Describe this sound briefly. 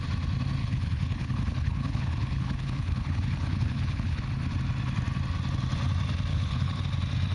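Ducati motorcycles' V-twin engines idling steadily.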